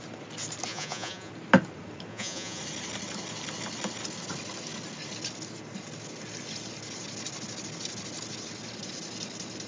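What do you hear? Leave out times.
Fine 2000-grit wet/dry sandpaper rubbed by hand along a steel hand-saw blade, a soft continuous scratchy rub with a few sharp clicks.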